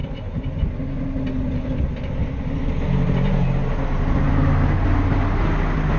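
Heavy dump truck's diesel engine running as it comes downhill and passes close by, growing louder about halfway through, with the rush of its tyres on the dirt road.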